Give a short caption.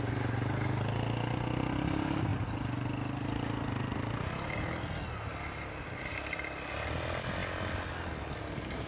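Small dirt bike's engine revving up and down as it is ridden through deep snow.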